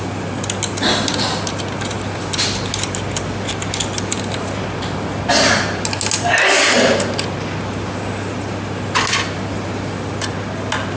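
Small clicks and scrapes of screws and a small tool as the fiber laser marking head is screwed to its mounting bracket by hand, with one louder, longer noise about six and a half seconds in. A steady low hum runs underneath.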